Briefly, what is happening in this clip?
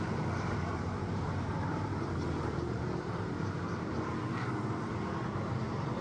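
V8 Hotstox oval racing car's V8 engine running loud at fairly steady revs.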